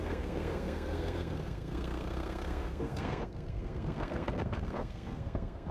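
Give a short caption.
Off-road vehicle engine running and revving.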